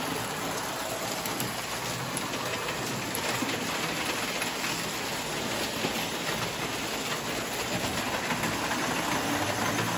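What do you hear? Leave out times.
Prewar American Flyer and Lionel Standard Gauge tinplate toy trains running on three-rail metal track: a steady rattling clatter of wheels on the rails with a low steady hum underneath.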